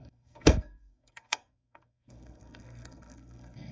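Clip-on lapel microphone being handled at the collar: one loud thump less than a second in, then two faint clicks and a short stretch of dead silence before faint room noise returns.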